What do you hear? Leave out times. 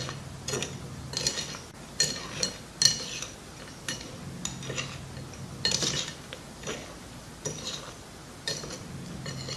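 Metal spoon scraping and clinking against a ceramic plate as it scoops through dry cement powder and small stones, in many irregular short clicks and scrapes.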